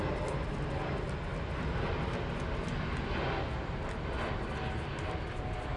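A steady, even rumble of outdoor background noise, strongest in the low end, with faint light clicks of a tarot deck being shuffled by hand.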